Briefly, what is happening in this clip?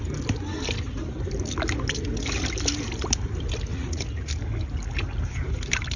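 Water dripping and trickling off wet fish lifted by hand from a basin of water, with scattered small drips and splashes.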